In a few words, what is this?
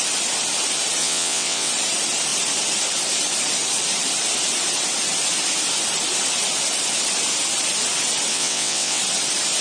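river rapids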